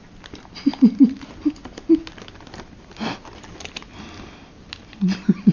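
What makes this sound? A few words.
laughter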